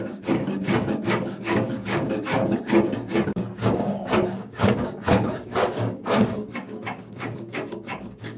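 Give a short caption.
Wooden axe handle being shaped by hand: quick, uneven scraping strokes of a hand tool along the wood.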